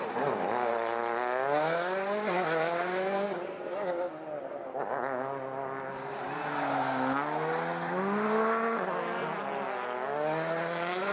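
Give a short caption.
Rally car engines revving up and dropping back again and again as the cars accelerate, brake and shift through a cone course, with tyres squealing as they slide.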